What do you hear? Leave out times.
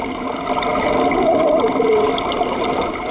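Water heard from underwater.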